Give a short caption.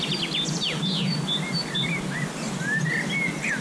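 Songbirds singing and chirping, with repeated short trills and scattered calls, over a steady low outdoor background noise.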